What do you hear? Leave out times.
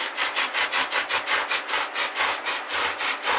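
Thick upholstery foam being cut by hand with a long blade.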